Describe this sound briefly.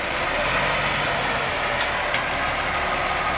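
Diesel dump truck engine running steadily at idle while the hydraulic hoist raises the dump body, with a steady tone over the engine note.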